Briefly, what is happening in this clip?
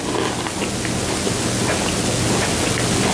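A person chewing a crunchy, chewy cookie close to a clip-on microphone: scattered small crunching clicks over a steady hiss that grows steadily louder, with a low hum underneath.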